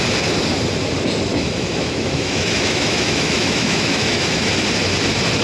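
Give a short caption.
Train running at speed, heard from aboard: a steady, loud rumble of wheels on rails with a few sharp clicks scattered through it.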